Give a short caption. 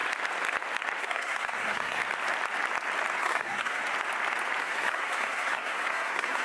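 Audience applauding steadily and at length, the dense clapping of a full hall.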